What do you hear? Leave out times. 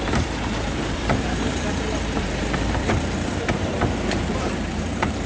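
Roadside street ambience: a steady traffic rumble and indistinct background voices, with scattered soft slaps and squelches from wet gram-flour dough being kneaded by hand in a plastic bowl.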